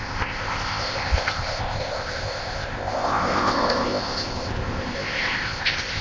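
Steady outdoor rushing noise with a low rumble underneath, swelling louder about halfway through and again near the end, with a few faint clicks.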